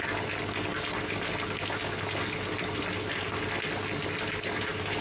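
Water boiling in a pot on the stove: steady bubbling with small irregular pops, over a steady low hum.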